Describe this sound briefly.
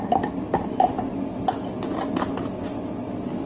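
Washed radishes dropping one by one into a small plastic jar, a quick run of light knocks.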